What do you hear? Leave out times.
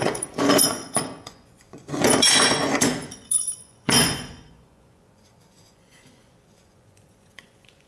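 A cast-metal hand-crank meat grinder being taken apart by hand.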